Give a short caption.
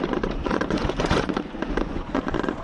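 Mountain bike tyres rolling over a dry dirt trail strewn with pine needles and small stones, making a continuous dense crackle of many small clicks and knocks.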